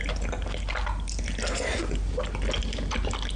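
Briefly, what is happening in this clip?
Close-miked wet chewing of raw beef tartare, with many small sticky mouth clicks and smacks throughout.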